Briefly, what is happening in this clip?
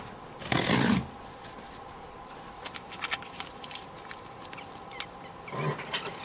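Packaging being handled: a cardboard box, a clear plastic parts strip and a foil anti-static bag rustle and crackle.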